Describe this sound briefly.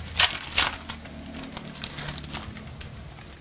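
Foil wrapper of a trading-card pack crinkling and tearing as it is opened, faint.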